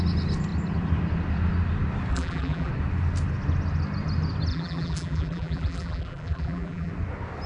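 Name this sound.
birds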